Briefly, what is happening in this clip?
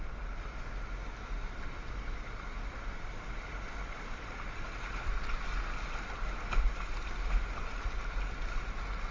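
Rushing whitewater of a river rapid heard from the bow of a kayak, a steady churning hiss of water with a few sudden low bumps.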